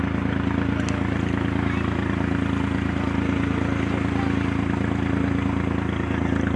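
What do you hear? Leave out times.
Motorboat engine running at a steady pitch, with water rushing along the hull.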